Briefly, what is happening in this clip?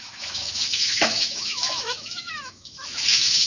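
A litter of kittens suckling at their mother cat, a busy wet smacking and slurping with many small clicks.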